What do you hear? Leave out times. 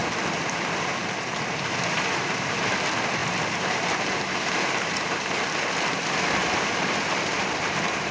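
Heavy rain pouring steadily in a severe thunderstorm.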